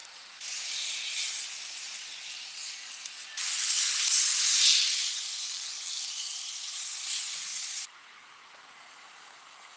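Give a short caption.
Beef sizzling on a hot rock-salt plate over a grill.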